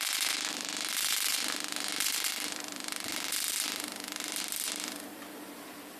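Solid-state Tesla coil's electrical discharge buzzing, swelling and fading about once a second. It keeps running after its power supply is switched off and dies out a little past five seconds in.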